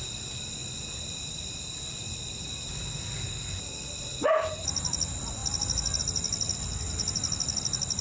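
Night insects trilling steadily in high tones; about halfway through, a single short, loud animal cry breaks in, and then a rapidly pulsing high insect trill starts up.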